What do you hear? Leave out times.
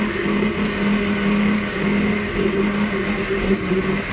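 Countertop blender running steadily, blending a kale and mango smoothie.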